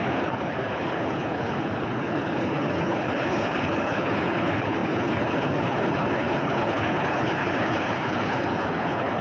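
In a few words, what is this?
jet engine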